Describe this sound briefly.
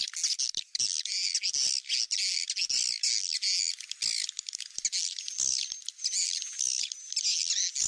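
A crowd of swiftlets calling: a dense, continuous chorus of high, twittering chirps.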